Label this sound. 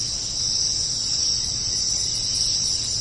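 insects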